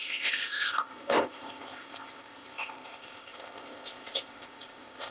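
Water pouring from a large plastic jug into a smaller plastic measuring jug, mixing film developer with water, with a single knock about a second in.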